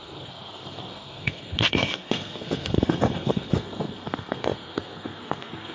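A thin stream of cooking water trickling from a tipped pot into a steel bowl as boiled fish roe is drained, with irregular clicks and knocks of handling starting about one and a half seconds in.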